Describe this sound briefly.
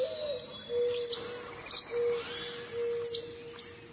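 Birds chirping and calling in short, sharp repeated chirps over a steady low tone.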